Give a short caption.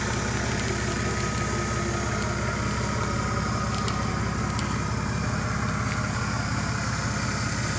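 Nissan Patrol GU turbo-diesel engine idling steadily while the vehicle sits flexed up on a tyre.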